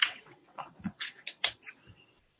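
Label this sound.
keyboard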